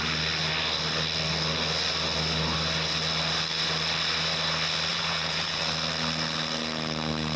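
Piper Super Cub's propeller engine at full power on its takeoff roll, a loud steady drone.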